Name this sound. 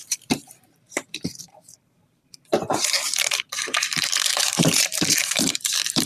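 card wrapper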